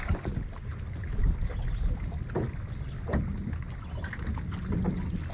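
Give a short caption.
Wind rumbling on the microphone on an open boat.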